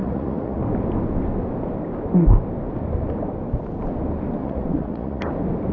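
Fast, swollen floodwater of a muddy river rushing and churning close to the microphone, as a steady noise. A short voice sound breaks in about two and a half seconds in.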